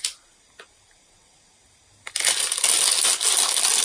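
Plastic snack wrappers crinkling as they are handled: a brief rustle at the start, a single small click, a stretch of dead silence, then steady crinkling for the second half.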